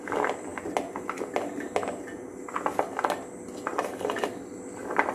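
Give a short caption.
Diced raw beetroot pieces tipped from a plate into a mixer-grinder jar, a hand pushing them off the plate: a run of light, irregular clatters and taps.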